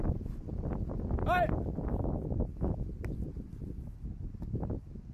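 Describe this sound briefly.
Wind rumbling on the microphone.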